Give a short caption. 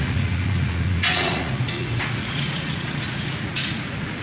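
Busy kitchen background.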